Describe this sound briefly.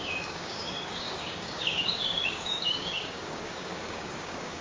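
Steady rush of falling water, with a songbird chirping in three spells of quick high notes.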